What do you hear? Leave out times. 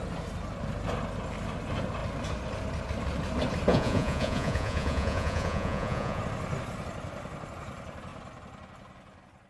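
Tractor engine running steadily.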